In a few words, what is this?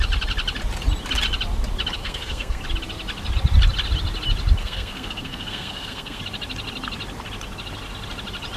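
birds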